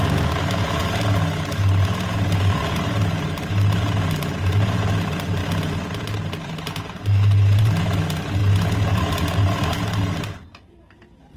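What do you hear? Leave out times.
Domestic sewing machine running in spurts of varying speed, stitching a zigzag embroidery line through cloth stretched in a hoop.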